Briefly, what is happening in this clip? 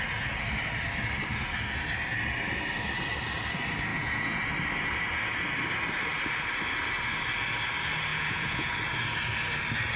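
H0-scale model train running on its track: a steady whine of the small motor and gearing with rolling wheel noise on the rails, its pitch drifting up and down now and then.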